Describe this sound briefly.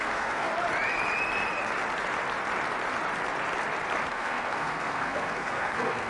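Concert hall audience applauding steadily, with a few short high calls rising briefly over the clapping.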